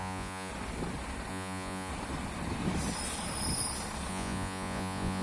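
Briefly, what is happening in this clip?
Scania heavy-haul truck's diesel engine running as it pulls a multi-axle lowbed trailer carrying a locomotive at walking pace.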